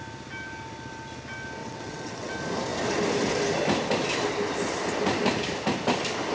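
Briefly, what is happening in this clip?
CSR/Mitsubishi electric multiple unit passing close by at a level crossing.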